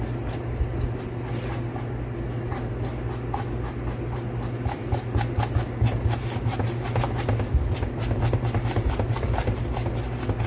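Paintbrush bristles scrubbing in quick dry-brush strokes over textured paper-mache and cloth-mache scales, a scratchy rubbing of about three strokes a second that gets quicker and a little louder about halfway through.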